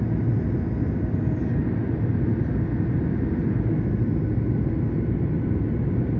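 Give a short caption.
Steady cabin noise inside a Boeing 737 in flight: a low, even rumble of the jet engines and the air rushing past the fuselage, with a few faint steady tones above it.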